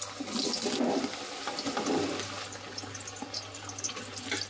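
Raw banana slices dropped into hot oil in a steel kadai, the oil sizzling and crackling with many small pops, and a knock about a second in as the slices go in.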